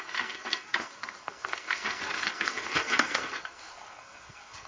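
Footsteps crunching through dry fallen leaves and grass, a quick run of close crackling steps and rustling that stops about three and a half seconds in.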